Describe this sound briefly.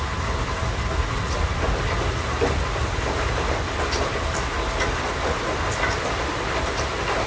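Steady rain falling during a thunderstorm, with scattered drops ticking close by over a constant low rumble.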